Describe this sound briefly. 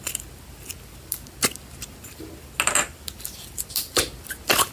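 A plastic slime container being opened and handled, with scattered clicks and crinkles as the lid is worked off.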